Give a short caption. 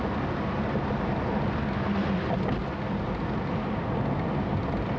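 Car driving at a steady speed: a constant engine hum under tyre and road noise.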